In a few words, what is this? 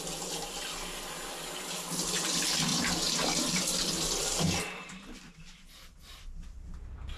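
water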